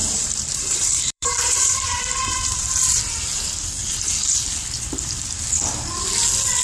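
Raw chicken pieces sizzling and crackling in hot oil in a karahi while being stirred with a wooden spoon. The sound briefly drops out about a second in.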